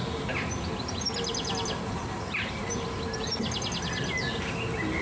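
A small songbird singing a short, fast trill of high, evenly spaced notes, twice about two and a half seconds apart, over faint background hush.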